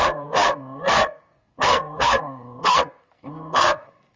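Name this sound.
dog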